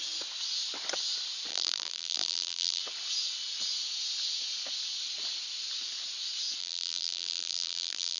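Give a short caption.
Cicadas droning in a steady high-pitched buzz.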